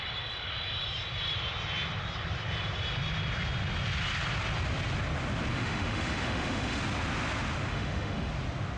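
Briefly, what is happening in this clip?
Jet airliner's engines: a high whine over a rumble, growing steadily louder as the plane comes close.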